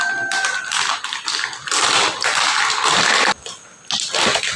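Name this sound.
plastic packaging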